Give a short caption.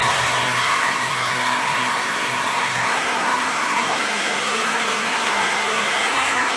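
Cordless Makita jigsaw cutting a long straight line through an MDF sheet.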